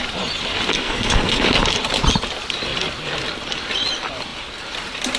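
Mountain bike rolling over a dirt and leaf-litter singletrack: tyres crunching and pattering on the ground, with frequent small clicks and rattles.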